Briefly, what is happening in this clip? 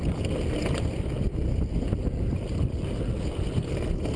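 Kona Stinky Deelux full-suspension mountain bike descending a rough dirt trail at speed: a steady low rumble of tyres and bike, scattered short knocks and rattles, and wind rushing over a helmet-mounted GoPro.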